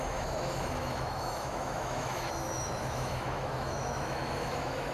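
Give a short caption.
450-size electric RC helicopter in flight: a high whine from its motor and gears that wavers up and down in pitch as the headspeed changes, over the whirr of the rotor blades.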